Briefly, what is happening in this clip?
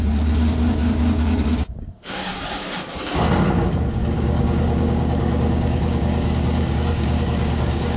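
LS6 V8 running through open headers with no muffler and no turbo.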